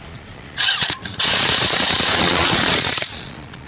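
Corded electric impact wrench running on the bolts of a Tata truck differential's crown wheel: a short burst about a second in, then a longer run of about two seconds that stops a little after three seconds.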